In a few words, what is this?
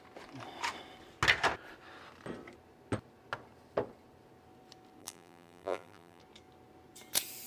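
gas magazine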